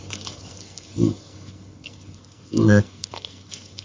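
Hamadryas baboon giving two low grunts: a short one about a second in and a longer, louder one just before the three-second mark. Faint ticks and crackles sound in between.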